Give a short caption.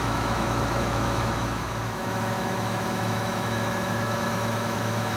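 John Deere 7720 combine's six-cylinder diesel engine running steadily, a low even hum.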